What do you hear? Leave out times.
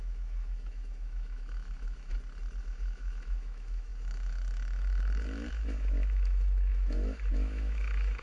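Dirt bike engine revving up and down in quick bursts while riding over rocky single track, under a steady low rumble, with clatter and scrapes from the rocks.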